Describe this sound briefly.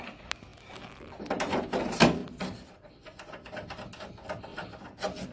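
Clicks, knocks and scraping of a black plastic part against the stainless steel front panel of a Rancilio Classe 5 espresso machine as it is worked back and forth in its slot, held back by a thumb screw.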